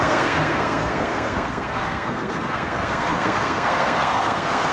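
Steady outdoor traffic noise from cars moving along a street.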